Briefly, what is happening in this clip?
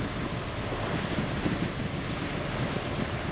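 A vehicle driving on a dirt road in strong wind: a steady noise of tyres, road and wind, with a few small knocks here and there.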